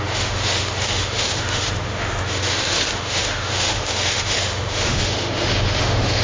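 Footsteps and a metal detector's search coil swishing through thick leafy vine ground cover, a run of irregular soft rustles, over a steady low hum.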